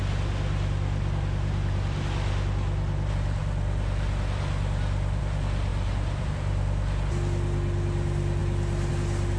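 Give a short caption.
Procharter P4 forty-foot charter boat under way: its engine running with a steady low hum, and water rushing and splashing along the hull.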